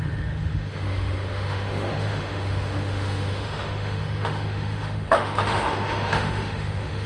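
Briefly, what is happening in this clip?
A diesel engine of heavy demolition machinery runs at a steady low hum. Several louder noisy stretches break over it.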